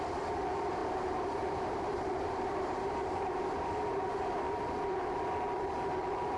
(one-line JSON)
{"title": "Napoli. Metro, Linea 1, stazione Museo.", "date": "2010-08-12 18:50:00", "description": "Subway in Napoli, line 1. From Museo to Materdei stations.", "latitude": "40.85", "longitude": "14.25", "altitude": "49", "timezone": "Europe/Rome"}